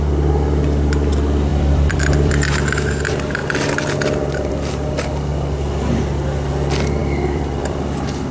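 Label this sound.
hum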